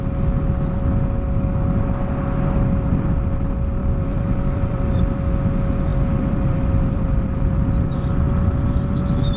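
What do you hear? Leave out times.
BMW S1000RR inline-four sportbike engine cruising at steady revs under heavy wind rush.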